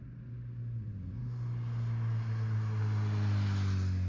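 Motor vehicle driving past on the road. Its engine note and tyre hiss build up from about a second in, peak near the end, and the engine pitch drops slightly as it goes by.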